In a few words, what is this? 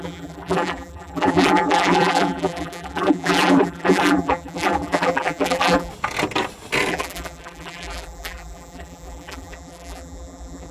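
window regulator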